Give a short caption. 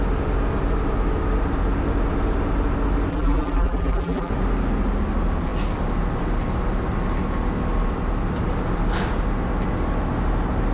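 Leyland 680 diesel engine of a Leyland Leopard city bus running steadily under way.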